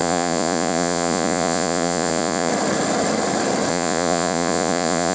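Homemade pulse detonation engine with a water jacket, fired on LPG and compressed air, running steadily: a loud, continuous combustion roar.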